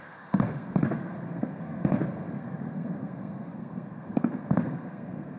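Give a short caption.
Distant aerial fireworks shells bursting: about eight sharp bangs at irregular intervals, some in quick pairs, each trailing off in an echo.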